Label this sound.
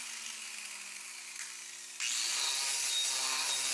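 grinder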